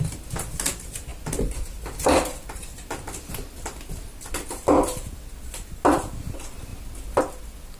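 A pet cat playing, with four short, sharp sounds spaced about one to two and a half seconds apart, the first two the loudest.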